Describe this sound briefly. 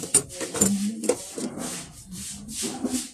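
Rubbing and scraping with scattered small knocks and clatters, from objects being handled close to the microphone.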